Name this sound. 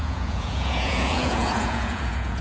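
freight train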